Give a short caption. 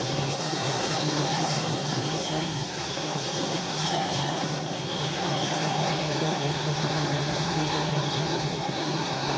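Enstrom 480B turbine helicopter's Rolls-Royce Model 250 turboshaft spooling up just after light-off.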